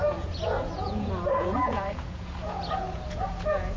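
Puppies barking and yapping in short calls, a few sharper yaps standing out, over indistinct voices of people talking.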